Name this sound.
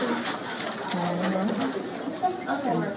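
voices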